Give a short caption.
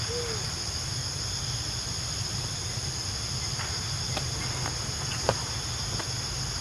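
Steady, high-pitched chorus of insects, held at an even level throughout, over a low steady rumble.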